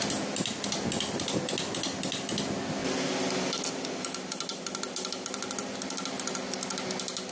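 Quick, irregular light clicks and taps of metal parts being handled, over a steady hum.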